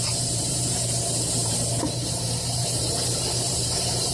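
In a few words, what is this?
room tone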